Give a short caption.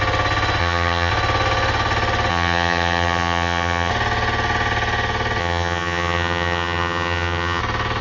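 Lombardini diesel engine driving an irrigation water pump, running steadily after drawing some air into its fuel.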